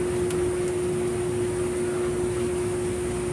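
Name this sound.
machinery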